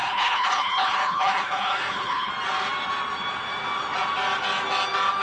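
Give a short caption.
Several emergency-vehicle sirens wailing at once, their pitches slowly falling and rising and overlapping one another over a bed of steady tones.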